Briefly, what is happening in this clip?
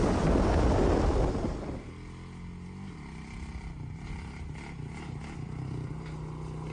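ATV engine running while riding, buried in heavy wind rumble on the microphone.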